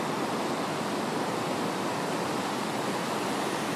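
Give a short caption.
Steady rush of Arabian Sea surf breaking on a beach, an even wash of noise with no single wave standing out.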